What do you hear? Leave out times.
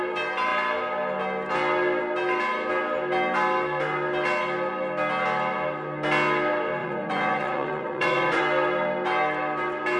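Bronze church bells cast in 1949 by Petit & Gebr. Edelbrock, swinging and ringing close up in the belfry.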